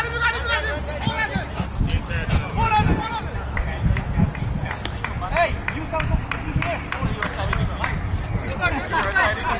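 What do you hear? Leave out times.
Players' voices calling and shouting across a cricket field.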